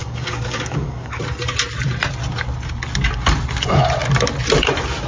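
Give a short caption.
Scattered clicks, taps and rustling from hands fitting a replacement fan center relay into a boiler's wiring box, with a few sharper knocks, over a steady low hum.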